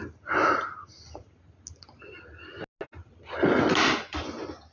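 Paper-backed appliqué fabric and paper pattern sheets rustling and sliding on a table as they are handled: several short rustles, the loudest about four seconds in.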